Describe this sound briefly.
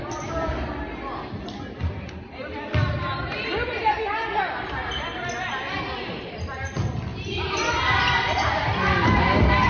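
Basketball bouncing on a gym court, with knocks scattered through, under the chatter and calls of many spectators and players echoing in the hall.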